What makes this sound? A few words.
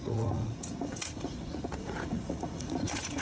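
crab shells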